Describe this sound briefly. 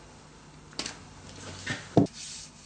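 Scissors snipping through a sheet of glue-damp printed wallpaper: a scattered series of cuts and paper rubbing as the overhang is trimmed roughly to shape.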